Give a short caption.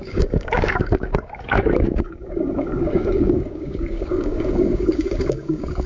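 Muffled rushing and gurgling of water heard underwater through a submerged camera.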